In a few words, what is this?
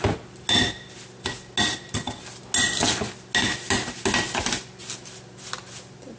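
fork and bowl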